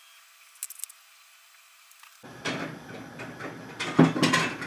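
Kitchen handling noises: a few faint ticks, then from about halfway in a rustle with several knocks and clatters, the loudest a little after four seconds in.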